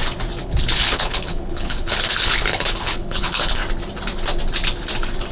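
Foil wrapper of a basketball trading-card pack being torn open and crinkled by hand: a continuous crackle of sharp ticks and rustles.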